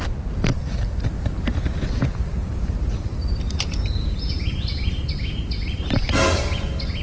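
Sharp clicks and knocks from handling a spinning rod and reel during a cast and retrieve, over a low rumble of handling noise, with a brief rasp about six seconds in. From about three and a half seconds in, a high two-note chirping call repeats about three times a second.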